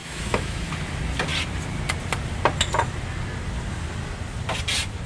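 Metal ladle clinking against a large aluminium pot and ceramic bowls as rice porridge is scooped and served, about ten light clinks spread unevenly over a low steady rumble.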